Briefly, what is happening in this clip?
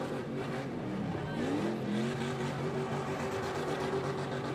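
A car engine revving hard and held near the top of its revs during a burnout, the revs dropping and climbing again several times.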